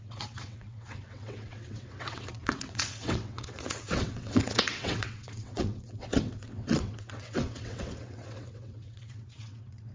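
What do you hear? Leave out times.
Thick, glossy slime squeezed, folded and stretched by hand, giving irregular sticky crackles and pops, with a couple of quieter spells in between.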